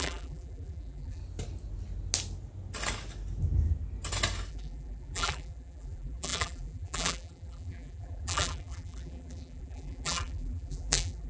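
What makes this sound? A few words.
hoe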